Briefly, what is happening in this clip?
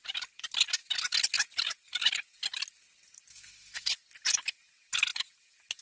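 Stripped steel parts of a Marswell Model 1914 12-gauge pump shotgun being handled during cleaning: irregular light clicks, taps and scrapes of metal on metal, with a few short pauses.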